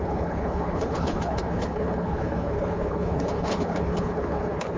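Small portable inverter generator's recoil starter pulled twice, about a second in and again about three and a half seconds in, each pull a short rising whir with quick clicks. The engine doesn't catch: it won't start after being left out in a dust storm. A steady engine hum runs underneath.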